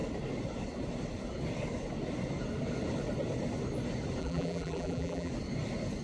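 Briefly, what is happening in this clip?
Class 66 diesel freight locomotive.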